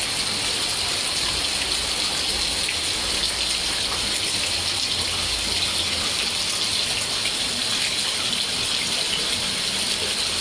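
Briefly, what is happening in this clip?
Heavy rain falling steadily, splashing into standing water on a flooded concrete yard: an even, unbroken hiss with a few faint drip ticks.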